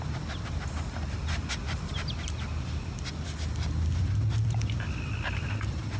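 A dog nosing and licking at a closed fist that holds treats: faint snuffling and small clicks, over a low steady rumble that swells about three and a half seconds in.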